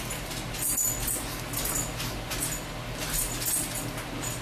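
Close-up chewing and lip-smacking while eating: irregular runs of short, wet, clicky mouth noises, the loudest about a second in, over a steady low hum.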